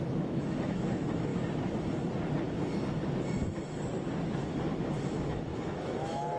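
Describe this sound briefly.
Steam-hauled train running by, its wheels clattering and squealing on the rails.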